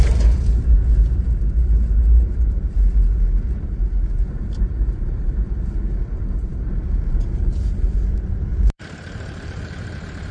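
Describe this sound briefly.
In-cabin rumble of a 4WD driving on a dirt track, a loud, dense low noise of engine and tyres on gravel.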